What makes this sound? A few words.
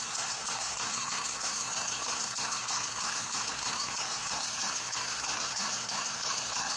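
pneumatic engine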